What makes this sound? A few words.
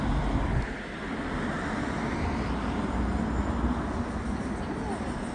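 road traffic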